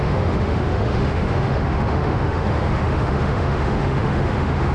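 Helicopter in flight heard from on board: steady rotor and engine noise with a low hum.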